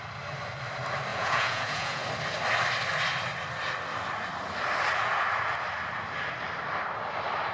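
Jet engines of a Boeing 737 airliner rolling along the runway: a rushing roar that swells and eases several times.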